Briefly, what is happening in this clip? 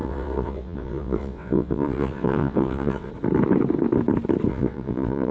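Handling noise from a handheld phone camera being moved and repositioned.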